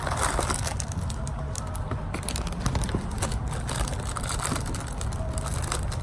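Snack packaging being opened by hand: a cardboard biscuit box torn open, then a foil wrapper crinkled and pulled apart, in many small crackles and rustles over a steady low background rumble.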